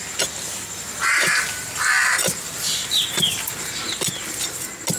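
Two harsh crow caws close together about a second in, the loudest sounds. Under them, about seven sharp knocks, roughly one a second, from a hand digging tool striking the dry, hard soil of a planting hole.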